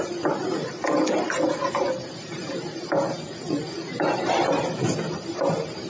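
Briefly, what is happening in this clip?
Spatula stirring masala gravy in a nonstick kadai, scraping and knocking lightly against the pan in about ten irregular clacks.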